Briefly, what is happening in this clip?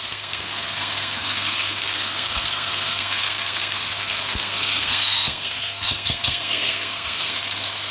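Vacuum cleaner running with a floor tool on the hose, sucking star confetti and small debris off a carpet.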